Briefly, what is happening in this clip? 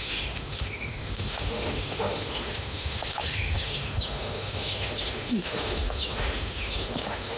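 Chickens clucking, with a kitchen knife chopping onion on a cutting board.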